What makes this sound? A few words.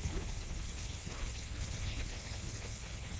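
wind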